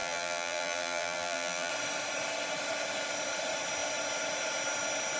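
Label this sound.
heat gun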